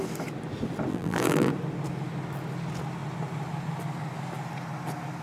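A pickup tailgate is swung up and slammed shut about a second in, with one loud clunk over a steady low hum.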